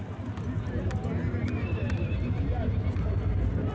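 Horses' hooves thudding on grass and dirt as a saddled horse is led and another is trotted, with people's voices in the background and a steady low rumble underneath.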